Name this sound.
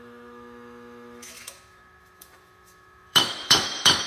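hammer and anvil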